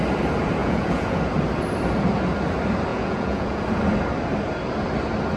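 A 521-series electric train pulling away from the platform: a steady rumble of wheels on rail and running gear.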